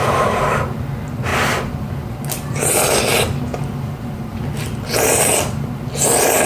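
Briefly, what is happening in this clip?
A person slurping instant noodles from a bowl.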